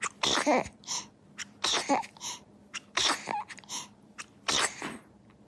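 A newborn baby making four short, sharp bursts of breath, about a second and a half apart, each trailing into a smaller sound.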